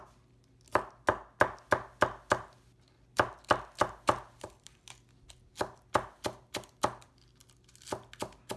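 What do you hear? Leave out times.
Chef's knife chopping green onions on a bamboo cutting board.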